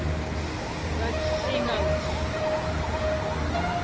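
Floodwater rushing over an overflowing weir in a steady roar, with a low rumble. From about one and a half seconds in, an emergency-vehicle siren wails, rising and falling quickly and repeatedly.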